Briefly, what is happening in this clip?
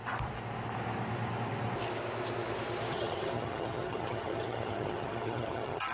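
Chef's knife chopping vegetables on a plastic cutting board, a sharp knock with each stroke.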